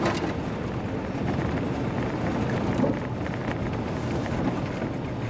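A vehicle driving on a wet road, heard from inside the cabin: a steady low rumble of engine and tyres with a hiss above it.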